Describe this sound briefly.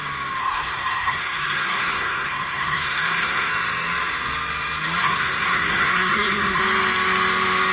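1978 Ski-Doo Everest 440 snowmobile's two-stroke engine running while riding, its pitch rising and falling again and again with the throttle.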